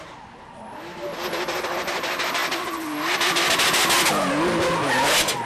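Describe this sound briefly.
Drift cars' engines revving hard up and down while their tyres squeal and skid through slides. The sound comes in three loud runs with quieter gaps between.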